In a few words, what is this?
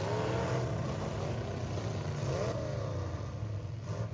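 truck engine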